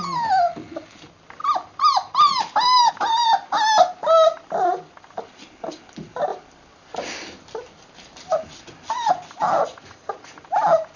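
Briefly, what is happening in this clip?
Young puppies whining and squealing.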